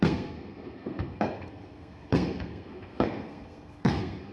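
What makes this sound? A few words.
fireworks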